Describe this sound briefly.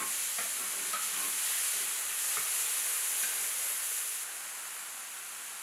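Steady sizzling hiss from a hot wok of soybean-braised chicken being dished out, with a few light knocks of the utensil.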